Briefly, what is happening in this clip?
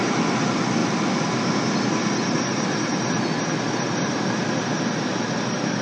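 Pneumatic ICP nebulizer running as it aspirates and sprays its aerosol: a steady rushing hiss of gas flow, with faint steady high whining tones over it.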